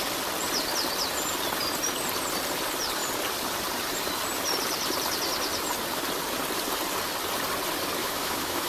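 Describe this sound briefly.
Steady rushing of running stream water, with a few brief high chirps over it.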